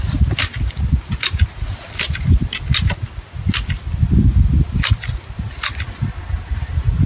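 Wooden-handled hand tool chopping into weeds and ground: a run of sharp snapping strikes about every half second to a second, with dull low thumps between them.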